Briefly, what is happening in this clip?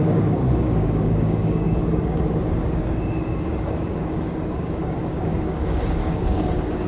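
Nova Bus LFS city bus heard from inside the cabin while under way: a steady low engine and road rumble with a drivetrain whine whose pitch rises and falls as the bus speeds up and slows.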